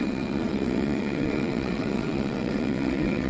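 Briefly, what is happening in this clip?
Light-rail tram's horn.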